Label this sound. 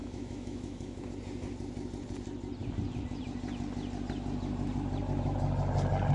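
car engine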